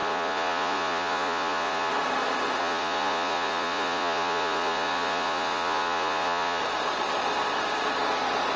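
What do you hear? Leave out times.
Milling machine running at low speed while a high-speed steel T-slot cutter cuts dry through a cast-iron table: a steady mechanical hum and whine with the noise of the cut.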